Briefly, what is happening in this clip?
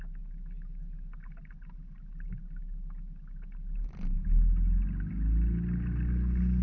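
Small outboard motor on a Drascombe Dabber dayboat running steadily.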